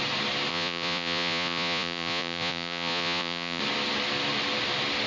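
Steady background hiss with a faint steady hum underneath, unchanging throughout: room tone with no distinct events.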